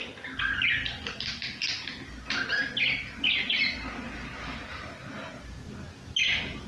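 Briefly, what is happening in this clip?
Pet budgerigars chirping in their cage.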